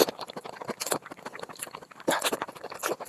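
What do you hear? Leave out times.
Close-miked eating sounds of a person eating rice and egg curry by hand: chewing with mouthfuls of soft rice, and irregular wet clicks and smacks from the mouth and fingers.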